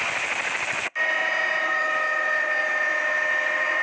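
Helicopter running close by with a loud, fast rotor chop over rushing noise. After a sudden break about a second in, it is heard from inside the cabin as a steady whine of several held tones over a rush.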